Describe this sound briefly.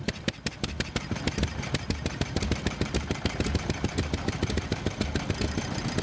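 Small single-cylinder hopper-cooled stationary engine running with a regular chugging exhaust beat.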